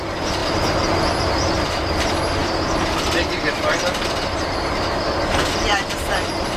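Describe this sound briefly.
Converted school bus driving on a highway, heard from inside the cab: a steady engine drone and road noise.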